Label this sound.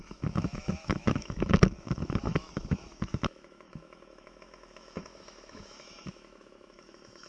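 chainsaw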